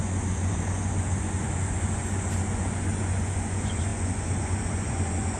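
Steady low rumble with a faint hiss: outdoor background ambience with no distinct event.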